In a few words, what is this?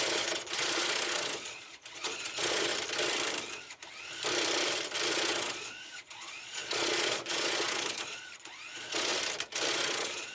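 power tool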